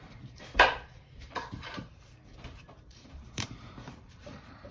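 Paper planner pages and a sticker handled by hand: a short rustle about a second in, a few soft rustles and taps, then one sharp tap past the middle as the sticker is pressed down.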